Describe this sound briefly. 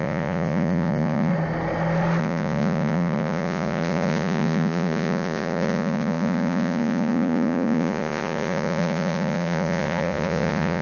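Yamaha XJ900 motorcycle's inline-four engine running on track.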